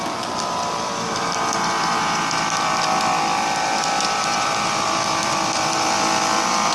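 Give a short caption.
KATO N scale model electric railcar running on PWM power: a steady motor whine with several tones that drift slightly in pitch, with light ticking from the wheels on the track.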